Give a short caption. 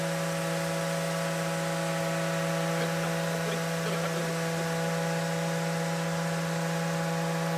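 Festool random orbital sander running at steady speed on the epoxy and wood table top.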